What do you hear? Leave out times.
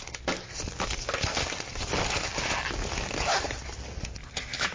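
Hands squeezing and crushing dyed gym chalk blocks packed in cornstarch: continuous crunching and crumbling with crackle, and the squeak of compressed cornstarch.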